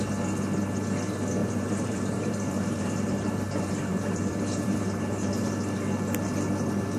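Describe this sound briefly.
A reef aquarium's water circulation and pumps running steadily: a constant low hum with a thin steady tone above it, under an even wash of moving, trickling water.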